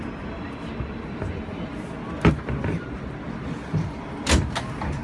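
Interior running noise of an R160B subway car pulling into a station: a steady rumble broken by three sharp clanks, the loudest about two seconds in, the others near the end.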